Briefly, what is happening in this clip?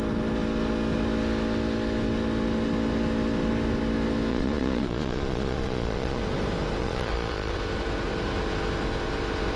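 Yamaha R3's 321 cc parallel-twin engine under way, its note falling and rising as the revs change through the gears, over a steady low rushing noise.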